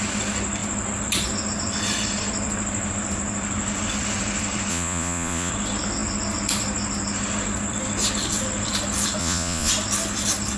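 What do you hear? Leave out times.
Noodles being chewed and slurped with scattered sharp wet mouth clicks.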